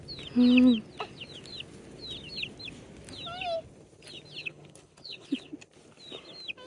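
Young chickens peeping: a steady run of short, falling chirps, with one louder, lower call about half a second in.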